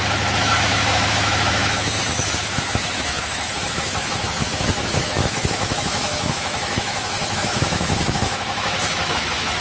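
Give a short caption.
The engine of a trailer-mounted bandsaw sawmill running steadily.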